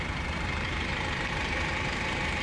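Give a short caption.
GAZelle Next bus engine idling steadily.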